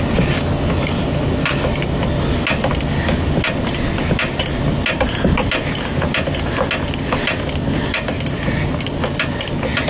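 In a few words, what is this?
ratchet wrench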